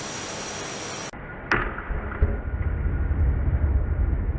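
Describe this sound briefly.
Propane forge being lit: a steady hiss.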